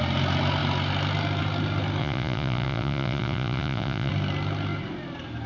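Diesel tractor engine running steadily as the tractor drives across the field; about five seconds in, its note drops lower and a little quieter.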